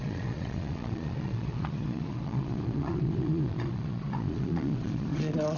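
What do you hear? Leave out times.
A motor running steadily with a low, even hum, mixed with indistinct voices and a few light clicks of handling.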